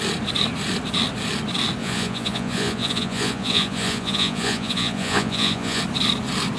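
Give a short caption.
Bow drill in use.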